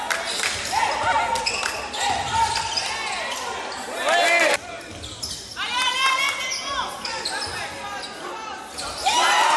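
Basketball game on an indoor court: a ball bouncing, sneakers squeaking briefly and repeatedly on the floor, and players' voices, all echoing in a large hall.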